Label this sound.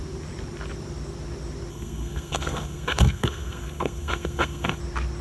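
footsteps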